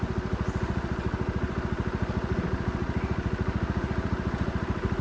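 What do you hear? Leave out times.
An engine running steadily, a rapid even pulse at constant level.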